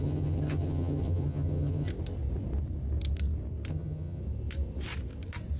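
A loud, steady deep rumble: the unexplained 'estruendo' recorded at night, with scattered sharp ticks over it. It eases a little near the end.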